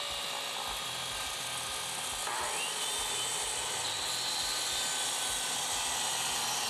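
DeWalt compound miter saw running and cutting through a 4x4 wooden post: a loud, steady motor whine over the noise of the blade chewing through the wood. The whine shifts about two and a half seconds in.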